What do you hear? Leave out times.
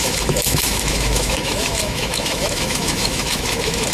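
Guinea pig chewing dandelion leaves up close: a fast, uneven run of crisp clicks and crunches, with a few sharper clicks now and then.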